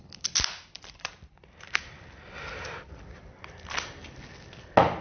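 Board-game cards and packaging being handled: crinkling and rustling, with several sharp clicks, the loudest near the end.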